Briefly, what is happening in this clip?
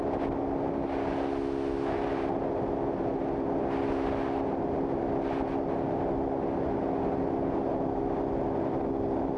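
Honda CG Start 160's single-cylinder engine, running without its air filter, held steady at high revs near top speed (about 120 km/h), with wind rush.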